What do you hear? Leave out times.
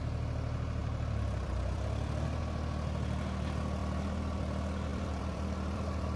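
Sonalika DI 47 RX tractor's diesel engine running steadily under load while driving a Shaktiman rotavator that churns stubble soil.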